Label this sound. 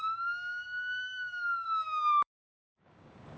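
siren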